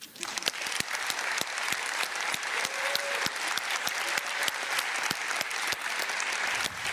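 A large audience applauding: many hands clapping, rising quickly just after the start and then holding steady.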